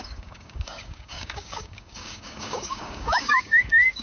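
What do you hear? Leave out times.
Jack Russell terriers whining in short, high, rising cries that come in quick runs of three or four.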